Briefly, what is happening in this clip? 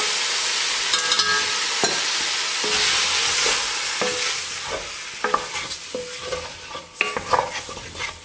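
Beef pieces and onions sizzling steadily in hot olive oil in an enamelled cast-iron casserole while flour is sprinkled over them.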